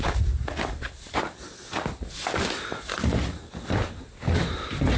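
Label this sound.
footsteps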